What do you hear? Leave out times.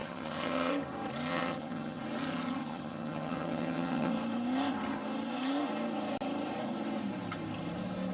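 Off-road race truck's engine revving hard and backing off again and again as it races over a dirt course, its pitch rising and falling with throttle and shifts.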